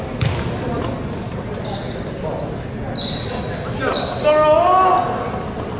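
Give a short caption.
Echoing gymnasium sounds at a volleyball match: sneakers squeak on the hardwood floor.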